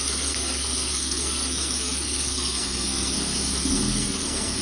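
Gravel pouring in a steady rushing hiss from the open tailgate of a dump truck as it spreads stone over a driveway. The truck's engine hums underneath, growing louder near the end.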